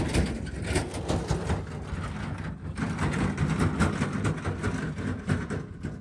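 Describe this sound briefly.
Diesel farm tractors driving past one after another on a gravel track: engines running, tyres crunching on the gravel, with knocks and rattles.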